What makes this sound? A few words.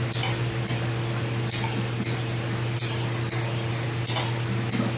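clicks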